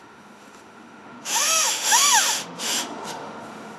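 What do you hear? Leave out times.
Milwaukee cordless drill/driver running clutch cover bolts in until they bottom out.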